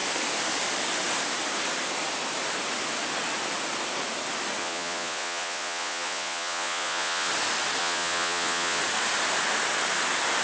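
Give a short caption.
Rushing water of a rain-swollen stream falling through a narrow rock gorge.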